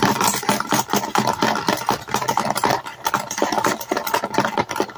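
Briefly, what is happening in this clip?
Water sloshing and swirling in a plastic gold pan, with rapid small clicks, as paydirt is panned. A long continuous spell of panning gives way to shorter bursts with brief pauses between them.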